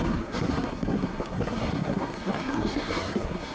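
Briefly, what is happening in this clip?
Fat bike rolling along a packed-snow trail: a steady rush of tyre and wind noise on the microphone, with the rider's hard breathing rising and falling through it.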